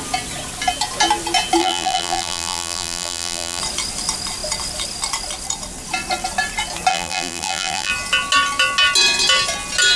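Bells worn by a flock of sheep clanking and tinkling irregularly as the animals move and graze, growing busier and louder near the end.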